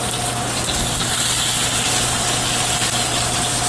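Bacon-wrapped quail sizzling in hot oil in a steel skillet, growing louder about a second in as a second bird goes into the pan, over a steady low hum.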